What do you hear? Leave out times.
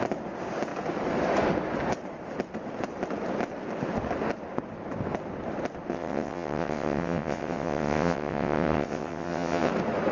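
Fireworks display: a dense barrage of aerial shells bursting in quick succession, the bangs running together into a continuous rumble.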